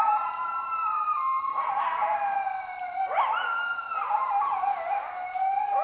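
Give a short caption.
A pack of coyotes howling and yipping, several voices overlapping in rising and wavering calls, really close.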